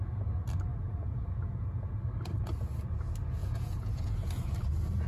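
Steady low road and tyre rumble inside the cabin of a 2023 VW ID.4 electric SUV rolling slowly, with no engine note, and a few faint clicks.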